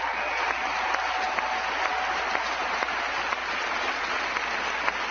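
Crowd applauding steadily, a dense patter of hand claps.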